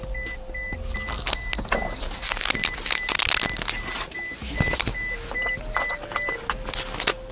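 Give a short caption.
A phone rubbing and rustling against a nylon windbreaker as it is shifted about.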